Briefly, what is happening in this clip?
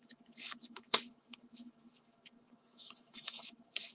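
Pokémon trading cards sliding against each other in the hands as they are moved through the stack: soft scrapes and light clicks.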